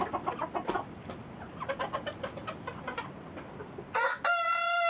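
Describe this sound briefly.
A flock of chickens clucking and chattering while feeding.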